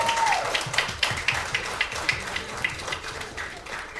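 Applause: many people clapping, fading gradually toward the end.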